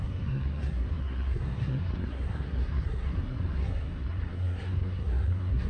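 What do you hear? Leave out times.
Steady low rumble of background noise.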